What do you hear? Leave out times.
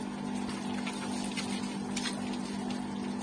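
Steady hum of a water pump with hose water running and splashing onto a motorcycle as it is washed.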